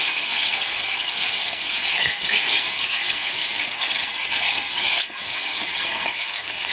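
Fishing boat's engine running steadily while the boat is under way, with a few light clicks on top.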